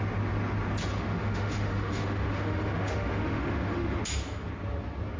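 Steady low machinery hum of a commercial kitchen, with scattered short metal clinks and clatter; the loudest clink comes about three and a half seconds in.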